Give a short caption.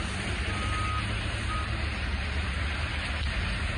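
City bus beeping at the stop.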